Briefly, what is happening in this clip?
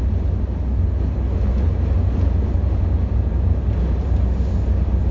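Steady low road and engine rumble heard inside a car cruising at motorway speed.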